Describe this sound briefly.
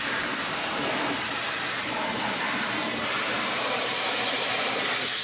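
Vacuum cleaner running in reverse as a blower, a steady loud rush of air that blows dust out from around a refrigerator's condenser coil and fan. The hiss of the air swells and fades several times.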